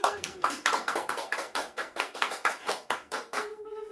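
Hands clapping in a quick, even rhythm of about five claps a second, stopping shortly before the end.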